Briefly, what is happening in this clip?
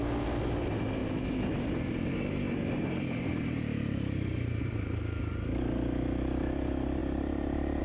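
Honda CRF300L's single-cylinder engine running as the dual-sport bike rides a dirt trail.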